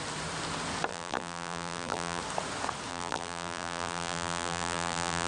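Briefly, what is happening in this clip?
Steady splashing hiss of a large outdoor fountain.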